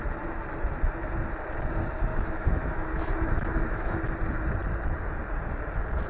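Wind buffeting the microphone on a moving electric scooter, over a low road rumble, with a steady whine that fades in and out.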